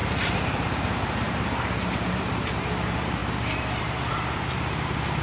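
A 2011 Ford Mustang's 3.7-litre V6 idling steadily, a low, even engine note.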